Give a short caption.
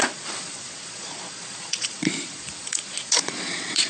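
Plastic Lego bricks and Technic parts being handled and pulled off a model: a few scattered light clicks and taps with quiet between them.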